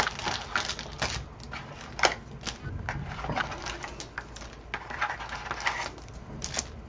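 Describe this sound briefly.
Trading card pack wrappers being handled and opened: faint, irregular crinkles with a few sharper clicks.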